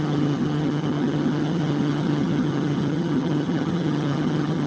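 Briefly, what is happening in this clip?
Steady cabin drone of a Fokker 70 airliner on its approach, heard from a window seat beside its rear-mounted Rolls-Royce Tay turbofan engines. A constant low engine hum sits over rushing airflow, unchanging throughout.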